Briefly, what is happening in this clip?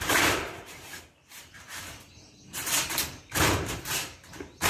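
Thin mini-rib metal wall cladding sheet being pushed and fitted into place by hand, rattling and banging irregularly as the sheet flexes against the wall.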